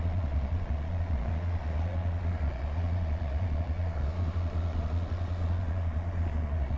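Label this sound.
ATV engine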